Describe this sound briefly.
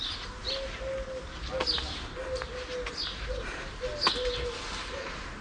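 A pigeon cooing in a repeated run of short, low coos, with small birds chirping high above it and a couple of light taps.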